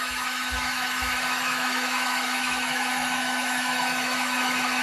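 Harbor Freight heat gun running on its high setting: a steady blowing whir with a steady low hum underneath.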